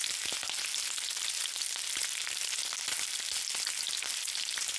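Steady crackling hiss dotted with many sharp, irregular pops and clicks, like food sizzling in hot oil.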